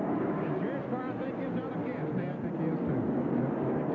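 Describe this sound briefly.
NASCAR Winston Cup stock cars' V8 engines running at full racing speed.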